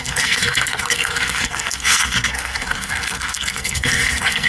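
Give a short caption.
Close-miked eating sounds: wet chewing and lip-smacking of a mouthful of curry and rice, a dense stream of small crackly clicks.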